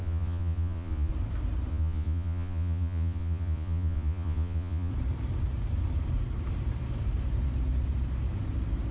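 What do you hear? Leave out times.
Mercedes-Benz OH 1626 NG coach on the move, heard inside the cabin: its rear engine and road noise make a steady low rumble, with a couple of faint clicks from the cabin.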